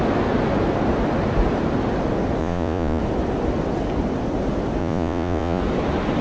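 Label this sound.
wind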